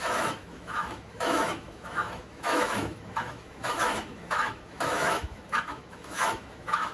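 Homemade wooden foreplane cutting along the edge of a board: quick back-and-forth strokes, about two a second, each a rasping swish as the iron takes a shaving.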